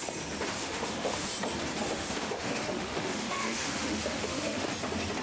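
Union Pacific freight train rolling past, a steady even noise with a low hum underneath.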